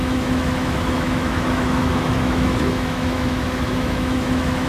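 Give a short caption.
A steady hum with one constant low tone over an even rushing noise, unchanging throughout.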